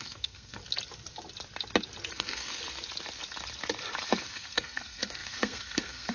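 Snake fat and oil sizzling in a hot frying pan, a steady hiss with many sharp pops and clicks, as if being stirred.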